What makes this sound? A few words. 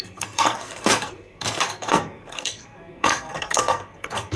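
knitting machine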